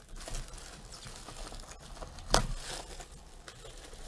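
Plastic shrink wrap being torn and crinkled off a cardboard trading-card hobby box: faint, scattered crackling, with one louder crackle about two and a half seconds in.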